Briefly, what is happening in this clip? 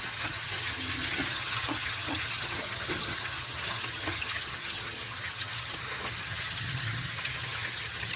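Chopped tomatoes, onions, garlic and green chillies sizzling in hot oil in a metal pan, with a metal spoon clinking against the pan a few times as they are stirred.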